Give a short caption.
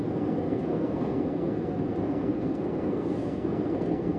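Jet airliner cabin noise in cruise flight: a steady, even drone of engines and rushing air heard from inside the cabin.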